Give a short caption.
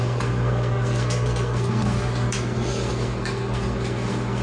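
A steady low hum at one even pitch, with faint scattered clicks and small handling noises over it.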